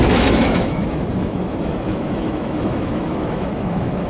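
Cabin noise of a moving electric city bus: a steady low road and tyre rumble, a little louder and brighter for the first second.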